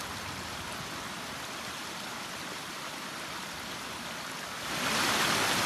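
Small mountain stream cascading over rocks, with a steady rush of water that gets louder and brighter about four and a half seconds in.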